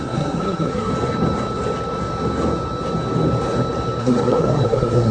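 Steady low rumble of an idling truck engine with a thin, constant high whine over it, growing louder over the last couple of seconds.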